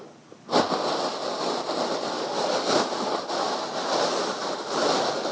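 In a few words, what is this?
plastic bag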